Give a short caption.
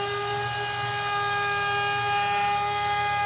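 DeWalt router running at high speed on a desktop CNC machine, cutting a shallow design into a hardwood cutting board: a steady, high-pitched whine throughout, growing louder and higher in three long stretches.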